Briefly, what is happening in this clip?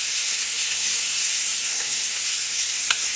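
Veal sweetbreads sizzling steadily as they pan-fry in oil in a nonstick frying pan, with occasional clicks of a fork and spoon against the pan as they are turned and basted.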